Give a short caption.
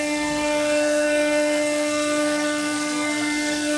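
CNC router spindle running steadily with a constant high whine as its bit cuts into a wooden door panel.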